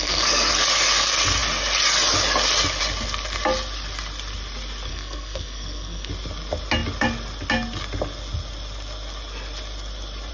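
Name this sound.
frying onions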